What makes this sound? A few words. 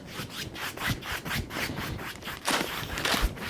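paintbrush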